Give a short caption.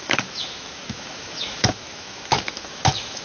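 Machete chopping into a wooden branch.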